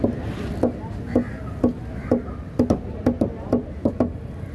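Large curved knife chopping barracuda into chunks on a wooden chopping block: a run of about a dozen sharp chops, roughly two a second, some coming in quick pairs.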